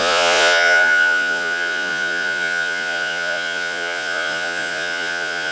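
Mini heat gun switched on with a click; its small fan motor spins up with a rising whine that settles into a steady high whine over the rush of blown air.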